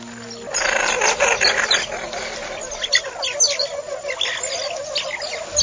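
Field sound of small animals chirping: a run of many short, high chirps and twitters coming in quick succession.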